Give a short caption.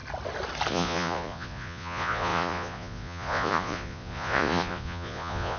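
River water running and splashing: a continuous hiss that swells and dips unevenly, with many brief surges.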